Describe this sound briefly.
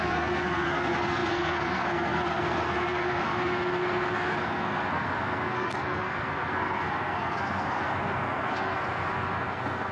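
A passing vehicle.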